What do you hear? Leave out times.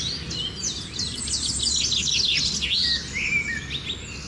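Birds chirping and singing.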